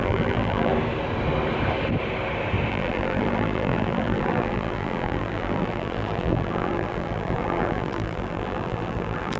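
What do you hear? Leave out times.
Jet airliner's twin engines at takeoff power.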